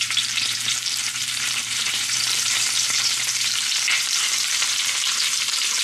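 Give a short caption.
Bacon strips sizzling in a frying pan, a steady dense hiss.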